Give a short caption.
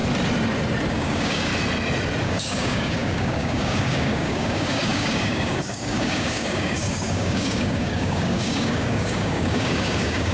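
Norfolk Southern double-stack container cars rolling past at close range: a loud, steady rumble of steel wheels on rail, with a sharp clack at a rail joint now and then and a faint wheel squeal running underneath.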